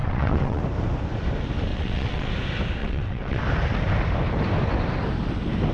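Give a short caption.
Wind buffeting the microphone as a skier runs fast downhill, mixed with the hiss of skis on groomed snow. The noise is loud and steady.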